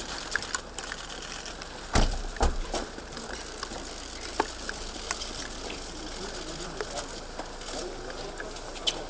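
Outdoor ambience: a steady rushing noise with scattered sharp clicks, and two loud knocks close together about two and a half seconds in.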